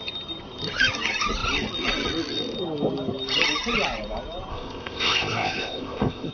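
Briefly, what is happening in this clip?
Spinning reel being cranked in short bursts of whirring as a silver croaker is reeled in to the boat.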